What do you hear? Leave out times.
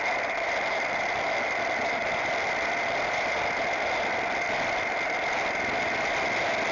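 Motorcycle riding at steady road speed, heard from a camera mounted behind its windscreen: continuous engine and wind noise with a constant high-pitched tone running through it.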